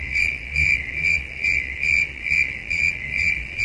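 Crickets chirping in a steady chorus, pulsing evenly about two to three times a second.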